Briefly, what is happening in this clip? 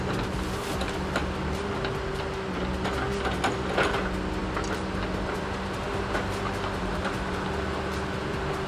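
Diesel engines of a Tigercat log loader and other logging machines running steadily.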